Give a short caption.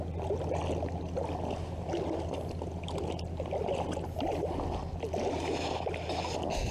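Water gurgling and sloshing against a float tube, in many small irregular splashes over a steady low hum.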